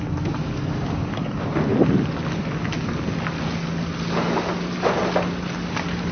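Wind buffeting the microphone over a steady low engine hum, with a few scattered light knocks; it grows louder near the end.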